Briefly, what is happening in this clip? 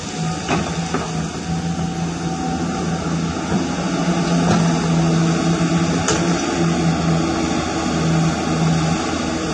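Hydraulic pump of a radio-controlled scale CAT 336 excavator running with a steady whine that dips and comes back as the boom and bucket move, with a few sharp clicks of the bucket working the stony soil.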